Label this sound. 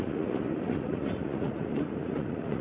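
steam train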